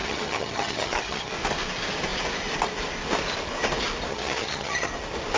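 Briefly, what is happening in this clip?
Railroad passenger cars rolling past close by: steady rumble of steel wheels on the rails.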